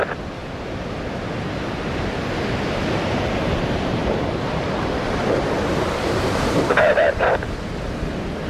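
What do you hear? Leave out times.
A steady rushing roar of surf and wind on the microphone.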